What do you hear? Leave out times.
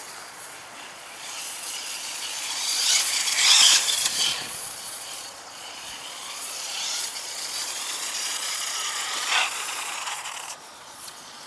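Electric motor and drivetrain of a radio-controlled car whining as it is driven hard across the grass. The pitch rises and falls in three main bursts as the throttle is worked.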